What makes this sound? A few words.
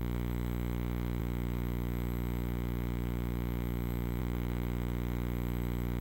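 electrical hum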